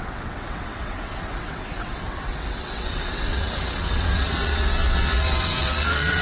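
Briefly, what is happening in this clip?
Electric motor and propeller of an E-flite Sbach 342 radio-controlled aerobatic plane whining in flight.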